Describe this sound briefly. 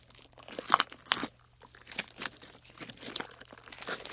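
Hands squeezing and stretching slime, giving a dense run of irregular small crackles and pops.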